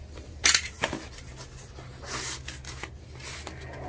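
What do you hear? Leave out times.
Hand packing work on a plant basket and its cardboard lid: scattered snips, clicks and rustles.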